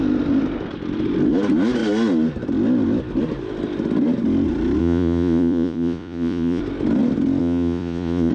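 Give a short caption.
Enduro dirt bike engine being ridden hard, its revs rising and falling constantly with the throttle and gear changes, with occasional clatter.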